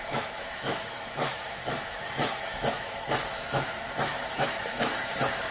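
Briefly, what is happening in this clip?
Steam locomotive starting away.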